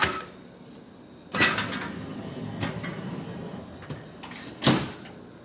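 Stainless Viking microwave drawer being loaded and closed. A click as the food container goes in, a couple of seconds of sliding noise, then a loud thud as the drawer shuts about four and a half seconds in.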